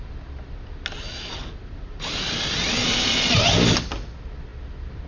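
Power drill boring holes through a kayak hull: a short burst about half a second in, then a longer run that builds in loudness and cuts off suddenly about three and a half seconds in.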